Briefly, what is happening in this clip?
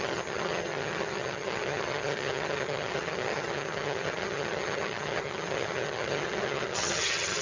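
A New York City Subway shuttle train standing at the platform with its doors open, its onboard equipment giving a steady hum and rush.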